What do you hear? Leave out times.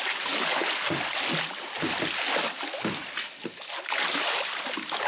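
A crab pot being hauled up out of muddy creek water into a small boat: irregular splashing and sloshing as water runs off the pot, with several sharp knocks of the pot against the boat.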